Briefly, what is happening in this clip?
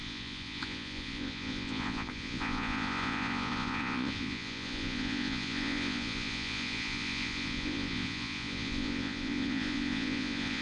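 Motocross bike's engine heard from the rider's helmet, revving up and down through the throttle and gears as it is ridden round the track.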